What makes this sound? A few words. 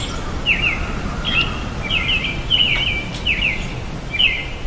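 bird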